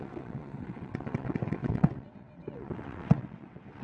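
Aerial fireworks going off: a quick run of crackles and pops, with two sharper bangs about two seconds in and just after three seconds.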